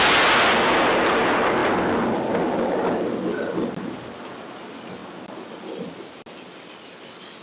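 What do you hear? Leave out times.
Steady heavy rain picked up by a doorbell camera's microphone.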